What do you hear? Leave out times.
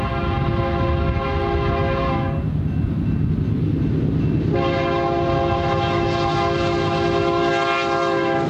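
A BNSF double-stack container train led by GE diesel locomotives passing close by. The locomotive's air horn sounds two long blasts and a shorter third, and the horn's pitch falls as the locomotives go past. The engines and the steady rumble and clatter of the wheels follow as the container cars roll by.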